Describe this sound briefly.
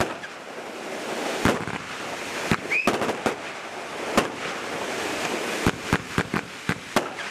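Aerial fireworks shells bursting overhead, a series of sharp bangs.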